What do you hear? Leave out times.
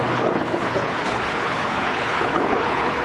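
Steady outdoor city noise of road traffic.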